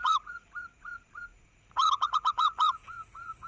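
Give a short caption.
Zebra doves (perkutut) cooing in rapid staccato phrases of quick repeated notes.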